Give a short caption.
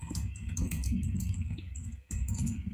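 Typing on a computer keyboard in quick bursts of clicking keystrokes, each with a dull low thump.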